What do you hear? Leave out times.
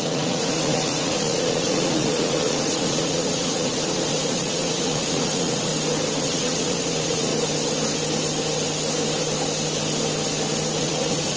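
Yanmar RHS40DL rice husker running steadily: a constant hum under an even hiss.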